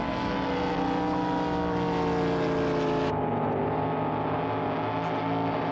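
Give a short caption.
Drag boat engine running steadily.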